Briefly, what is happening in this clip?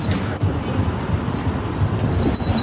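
Small birds chirping and twittering.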